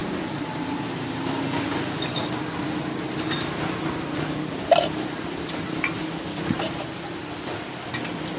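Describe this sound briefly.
Beaten egg poured from a plastic jug into small ceramic bowls on a charcoal grill, over a steady hiss and low hum of the grill stall.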